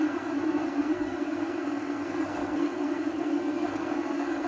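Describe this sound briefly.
Small metal lathe running steadily while a grooving tool cuts a set-screw groove into a spinning steel shaft.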